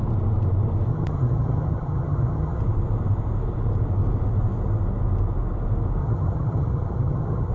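Steady low rumble of road and engine noise heard inside a car's cabin while it drives at highway speed.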